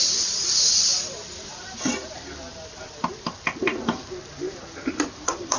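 Water on a hot cast-iron dosa griddle hissing loudly into steam as it is wiped with a wet cloth; the hiss fades away after about a second. Then a series of sharp clicks and knocks follows.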